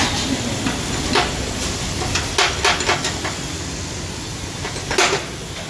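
Sharp metallic knocks and clanks from hand work on an escalator's exposed mechanism, over a steady low rumble. There are a few scattered knocks, three close together about two and a half seconds in, and the loudest one near the end.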